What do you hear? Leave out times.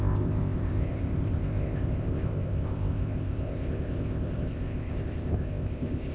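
Motorcycle riding at steady road speed: a constant engine drone under a heavy rush of wind across the microphone.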